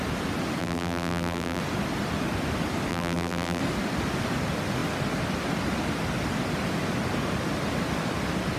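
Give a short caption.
Mekong River white water pouring over a rock ledge and through rapids: a steady, unbroken rush of falling water.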